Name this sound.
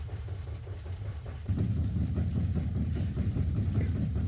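rumble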